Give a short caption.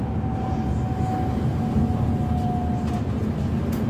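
Inside an Alstom Citadis Dualis tram-train running at speed: a steady rumble of wheels on rail, with a faint whine that slowly falls in pitch.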